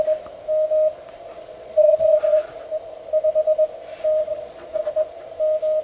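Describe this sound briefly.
Morse code (CW) signal from another amateur station, received by an MTR-3B pocket transceiver and played through a small loudspeaker. A single mid-pitched tone is keyed in dits and dahs over faint band hiss. The operator cannot tell whether it is someone calling CQ or one side of a contact.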